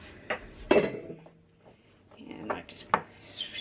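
A spatula scraping and knocking against a glass bowl as thick cake batter is pushed down and spread, with a few sharp taps. The loudest knock comes about a second in and rings briefly.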